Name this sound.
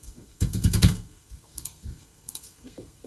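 keyboard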